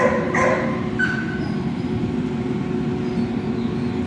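Two dogs playing: a brief rough dog vocalisation in the first second, then a steady low hum in the background for the rest.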